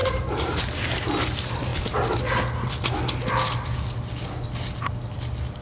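Dogs at play: a few short, quiet vocal sounds from the dogs, among scattered clicks and rustles.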